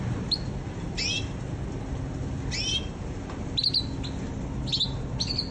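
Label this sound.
canary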